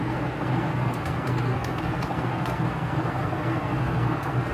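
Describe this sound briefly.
Steady low hum of background noise, with a few faint scattered clicks from a small screwdriver backing out the screws of a laptop's bottom panel.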